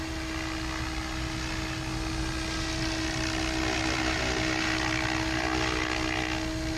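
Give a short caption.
Goblin 700 radio-controlled helicopter flying overhead: a steady whine from its rotors with a whooshing sound that shifts up and down in pitch as it moves about.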